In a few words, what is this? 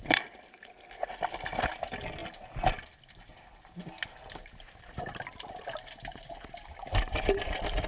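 water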